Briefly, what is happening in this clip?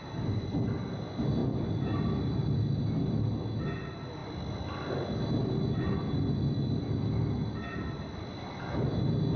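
Cross-compound mill steam engine running, its large flywheel and spur gearing turning with a steady mechanical rumble that swells and fades in a regular rhythm. A faint steady high whine runs under it.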